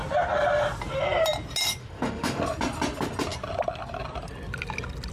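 A metal spoon scraping and clinking against a ceramic bowl as tamarind sauce is scooped out into a wooden mortar, then a run of sharp knocks in the middle, followed by fainter taps as the wooden pestle works the sauce.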